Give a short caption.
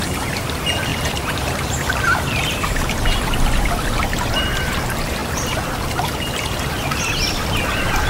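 Wild birds calling in Australian bushland over a steady rushing background hiss.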